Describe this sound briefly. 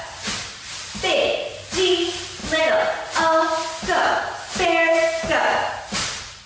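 A woman chanting a cheer on a steady beat, one stressed syllable after another, with pom-poms rustling as they are shaken.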